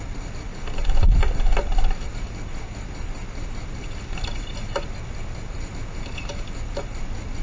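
Red-whiskered bulbul landing on a car's plastic wing-mirror housing with a dull thump about a second in, then a few scattered light taps as it moves about on the mirror.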